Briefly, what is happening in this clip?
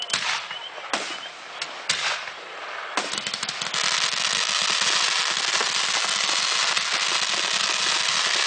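Consumer fireworks going off.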